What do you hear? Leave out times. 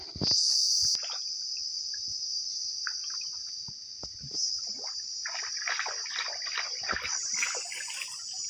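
A steady, high-pitched insect drone, with water splashing and trickling as a plucked chicken is rinsed by hand in a shallow stream.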